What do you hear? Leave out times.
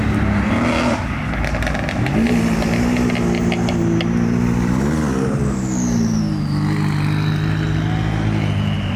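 Sports cars' engines revving and accelerating away one after another, their note climbing steeply on hard pulls.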